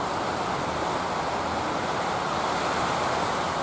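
Steady rushing seaside noise of wind and surf, even throughout with no distinct events.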